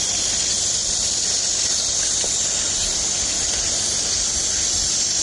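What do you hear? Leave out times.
Insects singing.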